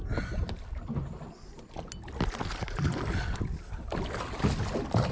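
Wind buffeting the microphone on an open boat at sea: an uneven, gusty low rumble, with two sharp clicks, one near the start and one about one and a half seconds in.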